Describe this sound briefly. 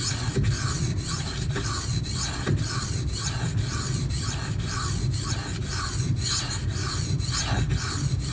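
Knife blade edge stroked back and forth on a Venev 2000-grit bonded diamond stone.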